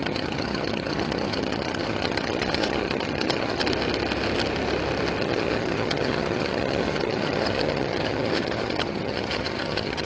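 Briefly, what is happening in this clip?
Buell 1125R sport bike's 1125 cc V-twin engine running under way, mixed with heavy wind rush on the microphone.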